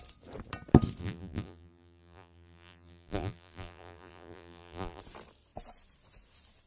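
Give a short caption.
Cleaning and handling noises: rustling and brushing as a feather duster is worked over a hard-shell suitcase.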